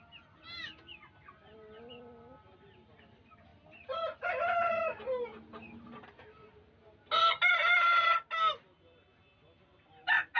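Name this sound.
rooster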